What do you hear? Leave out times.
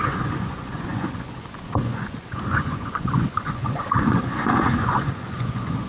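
A hooked barracuda thrashing and splashing at the water's surface as it is brought in, in irregular bunches of splashes.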